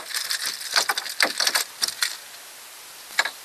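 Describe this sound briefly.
A landed white perch flopping on a boat's floor with a lure still hooked in its mouth.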